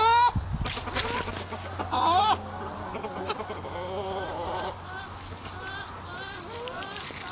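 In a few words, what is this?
chicken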